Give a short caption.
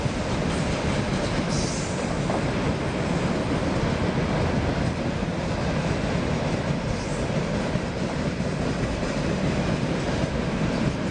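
Heavy freight train of open gondola wagons rolling past in a steady, loud rumble, with wheels clattering over the rail joints and a few short high metallic squeaks.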